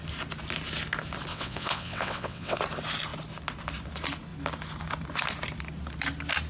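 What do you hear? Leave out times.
Paper stickers being peeled from their backing sheet and handled and pressed onto a planner page.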